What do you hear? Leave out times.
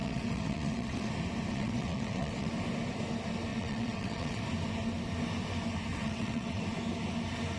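Diesel locomotive hauling an iron-ore train: a steady engine drone with the rumble of the train, unchanging throughout.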